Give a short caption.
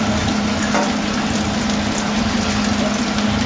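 Small pieces of mangrove snapper fillet sizzling in a frying pan: a steady frying hiss with faint scattered crackles, over a steady low hum.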